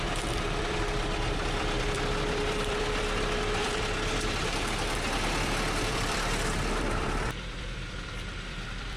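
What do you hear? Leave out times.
Old Thaco Forland truck's diesel engine working hard at close range as the truck, loaded with acacia logs, moves on a steep dirt track.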